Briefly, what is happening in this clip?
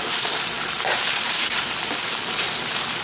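Diced potatoes frying in oil in a non-stick pan, a steady sizzle throughout.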